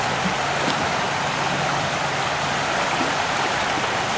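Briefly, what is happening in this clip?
Steady rushing outdoor ambience, an even hiss with no distinct events.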